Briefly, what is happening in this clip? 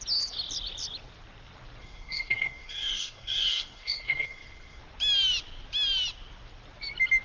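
Small songbirds calling and singing: many short high chirps throughout, with a few quick trills that drop in pitch.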